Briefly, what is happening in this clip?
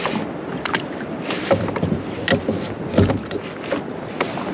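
Irregular knocks and taps over a steady wash of background noise.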